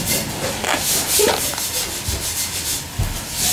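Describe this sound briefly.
Close rustling and rubbing of fabric as the baby moves about in her padded seat right next to the microphone, with a few soft knocks and scrapes.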